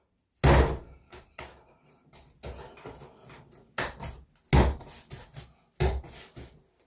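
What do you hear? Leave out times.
Sourdough bread dough being kneaded by hand and slapped down onto the work surface. It gives a series of irregular sharp thuds.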